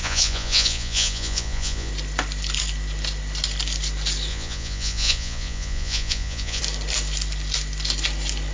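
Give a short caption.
Scattered small clicks and soft rustles of latex-gloved hands handling a plastic BIC pen tube while packing two-part putty into it, over a steady low hum.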